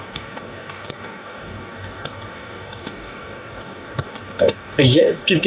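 Sparse single clicks of a computer mouse, roughly one a second, over faint steady hiss; a man's voice starts speaking near the end and is the loudest sound.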